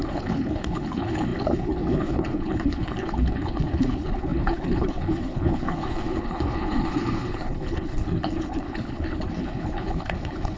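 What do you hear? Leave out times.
Underwater sound of a diver's scuba regulator, heard through a camera housing: a steady gurgling rumble of exhaled bubbles.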